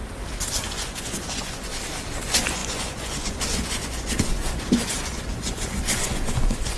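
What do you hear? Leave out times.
Disposable-gloved hands handling and weaving soft pie-dough strips on a silicone baking mat: faint glove rustles and soft pats and taps of dough, in scattered, irregular little clicks.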